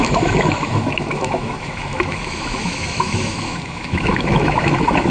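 Underwater sound picked up by a diver's camera: scattered clicks and crackles over a low rumble, growing a little louder about three and a half seconds in.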